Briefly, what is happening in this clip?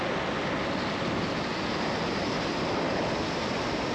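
Steady rush of wind over a helmet-mounted camera's microphone, mixed with longboard wheels rolling on asphalt at high downhill speed.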